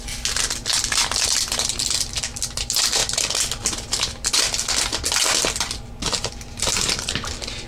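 Foil wrapper of a Pokémon card booster pack crinkling and tearing as it is opened by hand, in a run of irregular crackles. The loudest come about two and a half, four and a half and five seconds in.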